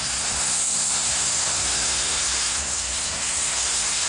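Aerosol spray-paint can spraying in a steady, continuous hiss, dipping briefly about three seconds in.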